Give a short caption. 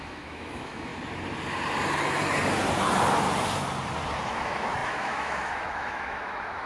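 A road vehicle driving past.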